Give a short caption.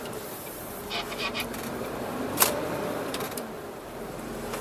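Inside a lorry cab on the move.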